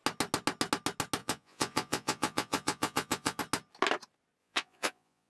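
A claw hammer tapping quickly on a steel pipe that rests on a ball bearing's inner race, driving the bearing down the 25 mm rotor shaft of an induction motor until it is fully seated. About eight light metallic taps half a second in two runs with a short break, then three slower taps near the end.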